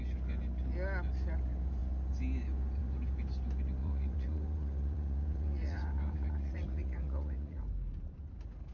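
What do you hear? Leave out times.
Engine and road rumble heard inside the cab of a motorhome while driving. The low rumble is steady.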